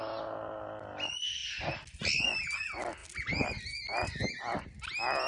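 A man's low, drawn-out growl imitating a wolf, then children squealing and shrieking in play, with a long wavering vocal call near the end.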